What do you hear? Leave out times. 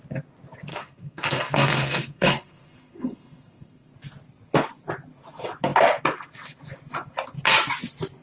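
A cardboard hockey-card box being opened and hard plastic card cases handled. Scattered clicks, taps and short scrapes.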